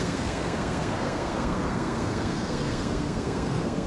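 Ocean surf washing onto the beach: a steady, even rush of noise.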